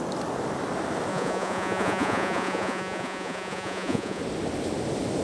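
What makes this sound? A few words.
ocean surf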